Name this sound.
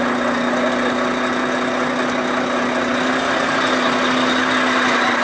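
truck engine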